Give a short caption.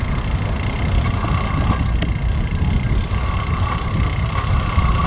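Wind and road rumble from a bicycle in motion, with faint steady high-pitched tones over the low rumble.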